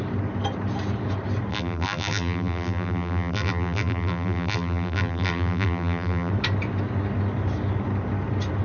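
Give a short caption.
Scattered light clicks and ticks at an irregular pace over a steady low hum.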